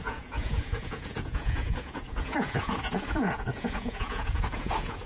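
Dogs panting hard from jumping exercises, with a few short falling sounds around the middle.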